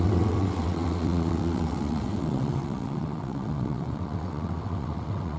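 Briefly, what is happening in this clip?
Chevrolet Camaro SS's 6.2-litre V8 exhaust running at low revs with short throttle blips.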